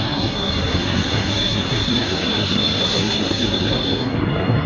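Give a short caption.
Yakovlev Yak-130 jet trainer's twin turbofans whining high and steady as it taxis, over a broad engine rush.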